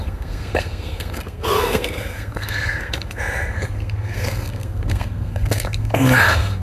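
Footsteps in sandals crunching and scraping on loose, sharp rock and gravel while climbing a steep trail, with the hiker's heavy breathing. A low steady drone runs underneath.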